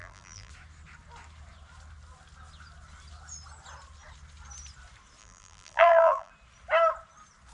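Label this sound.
dog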